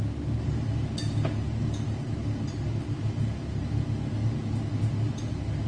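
A steady low hum from a running kitchen appliance, with a few faint light clicks of cookware being handled.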